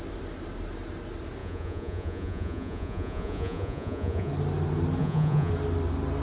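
Low background rumble that swells from about halfway through, with a faint rising tone in the middle.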